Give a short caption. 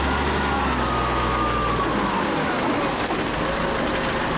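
Kawasaki 90ZV wheel loader's diesel engine revving up and down over and over.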